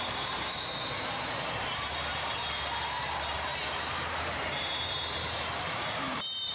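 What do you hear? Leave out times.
Reverberant babble of many voices in a large indoor hall, with players calling out and occasional thuds of a volleyball being struck.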